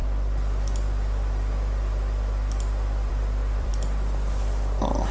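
A computer mouse clicking a few times, with single sharp clicks spaced about a second or more apart, over a steady low electrical hum.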